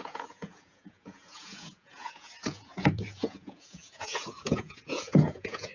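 Handling of a hardcover children's picture book among loose paper: rustling and rubbing of paper and card with scattered light taps, and one sharper knock about five seconds in.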